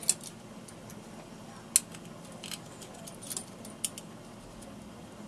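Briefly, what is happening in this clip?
Scattered small metallic clicks and taps as hands work the thread through the guides of a 1924 Singer class 15 sewing machine and handle small thread snips.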